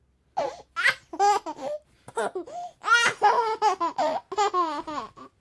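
A baby laughing: a string of short, high-pitched laughs that starts after a brief silence, with the loudest burst near the end.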